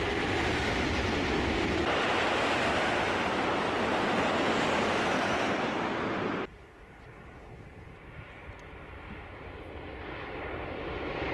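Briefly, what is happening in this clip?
High-speed electric trains passing at speed, in three takes.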